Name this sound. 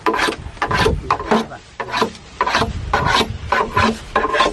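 hand tool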